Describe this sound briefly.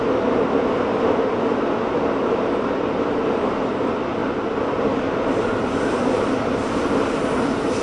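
Interior running noise of a Tokyo Metro 16000 series subway car holding about 57 km/h in a tunnel: a steady rumble of wheels on rail.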